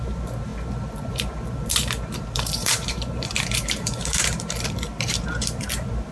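Scattered crinkly crackles and clicks from handling a cosmetic eye and lip pencil and its packaging, the sharpest about one and a half, two and a half and four seconds in.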